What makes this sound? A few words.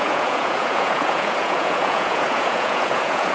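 creek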